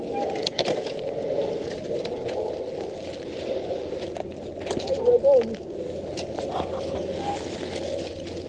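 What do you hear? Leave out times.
Bicycle being ridden over rough trail ground.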